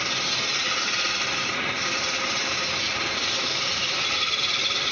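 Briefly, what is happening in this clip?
Wood lathe turning a wooden blank while a flat chisel held on the tool rest scrapes along it: a steady, unbroken rasping scrape of wood being cut, with the lathe running underneath.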